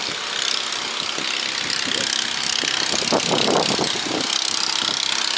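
An engine-driven machine rattling steadily, the noise of construction or repair works going on.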